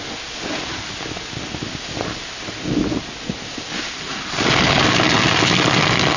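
Sponge squeezed by hand in a basin of soapy detergent foam, giving soft wet squelches and crackling bubbles. About four and a half seconds in, a stream of water starts pouring into the foamy basin with a loud, steady splashing rush.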